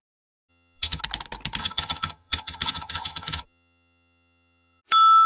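Rapid clicking of computer-keyboard typing for about two and a half seconds, with a short break in the middle, then a single bright ringing tone about five seconds in that starts suddenly and slowly fades.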